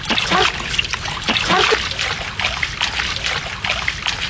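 Bare feet wading through shallow muddy floodwater: a run of irregular small splashes and trickles.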